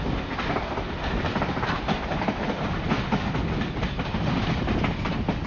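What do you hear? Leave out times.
A passenger coach rolling along the track at speed: a steady rumble of wheels on rail with a constant rapid clicking clatter.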